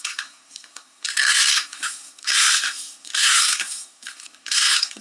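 Hands rubbing and sliding a piece of cardstock across paper, making four short rasping swishes.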